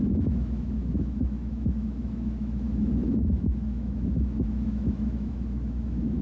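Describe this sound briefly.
Pleural friction rub heard through a stethoscope on the chest.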